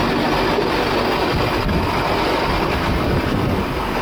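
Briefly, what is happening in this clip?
Valtra C120 tractor running under way across a field pulling a slurry tanker.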